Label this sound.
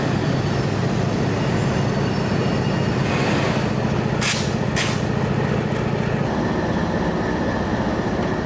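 diesel locomotive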